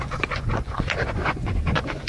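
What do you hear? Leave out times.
Heavy breathing close to the microphone, over a scatter of small crisp clicks and crunches.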